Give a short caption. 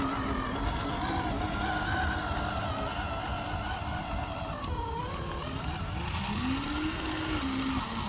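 Vaterra Ascender scale RC crawler's electric motor and geared drivetrain whining as it crawls over the trail. The pitch rises and falls with the throttle, with a steady high whine underneath.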